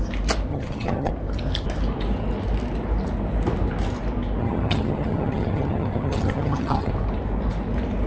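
Rottweilers taking small treats from a hand and chewing them: soft wet chewing and mouth clicks.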